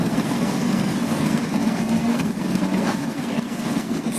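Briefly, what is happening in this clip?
Interior noise of a moving double-decker bus heard from the upper deck: a steady low engine hum with road and body noise.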